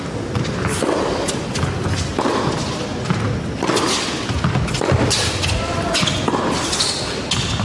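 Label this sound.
tennis ball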